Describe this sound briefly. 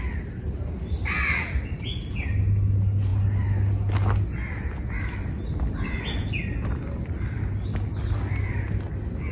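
Many birds calling and chirping, crows cawing among them, in short repeated calls throughout.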